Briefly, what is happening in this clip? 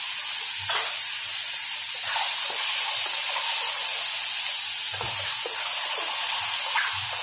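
Shiitake mushrooms sizzling in hot oil in a pan on high heat, a steady hiss, with scattered knocks and scrapes from a wooden spatula stirring them.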